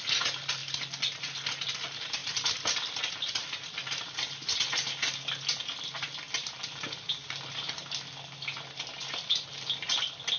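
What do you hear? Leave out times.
Hot oil in a wok popping in sparse crackles.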